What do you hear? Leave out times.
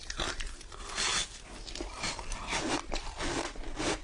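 Frozen passion fruit foam ice being bitten and chewed close to the microphone: a dense, continuous stream of brittle crunches and cracks, with a few louder snaps.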